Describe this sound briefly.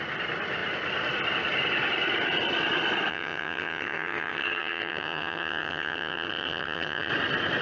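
G scale model diesel locomotive and freight cars running on garden railway track: a steady mechanical rolling noise of wheels and motor.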